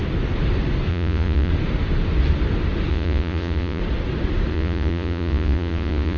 stereofeldaufnahmen im juni 2008 mittags
vogel im gebüsch, parkatmo, fahrradfahrer, passierender zug und strassenverkehr venloerstr.
project: klang raum garten/ sound in public spaces - in & outdoor nearfield recordings
18 June